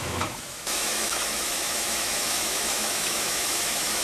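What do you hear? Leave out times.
Electric garaetteok (rice-cake) extruder running, a steady pulsing motor hum as it pushes out ropes of rice cake.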